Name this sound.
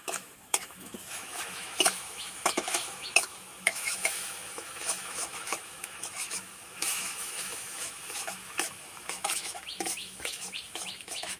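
stirring wok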